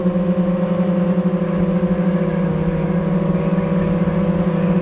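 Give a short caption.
Multirotor drone's motors and propellers humming steadily in flight.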